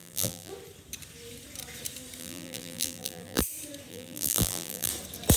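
Beyblade tops spinning in a plastic stadium with a faint steady whir, then a handful of sharp plastic clacks in the second half as the tops strike each other, the last ones as a low-burst-resistance top bursts apart.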